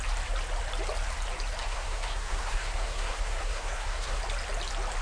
Wiltbergstraße, Berlin Buch - Panke river flow at bridge
Berlin Buch, flow of river Panke at/under bridge
(Sony PCM D50, DPA4060)
Berlin, Germany, 2 February